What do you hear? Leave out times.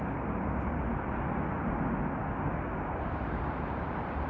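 Steady rumble of distant city traffic, an even wash of noise with no single vehicle standing out.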